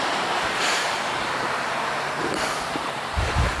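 Steady outdoor background noise with a sharp click right at the start and another a little past halfway, then a short low rumble near the end.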